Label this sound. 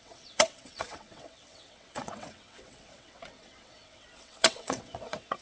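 wooden stems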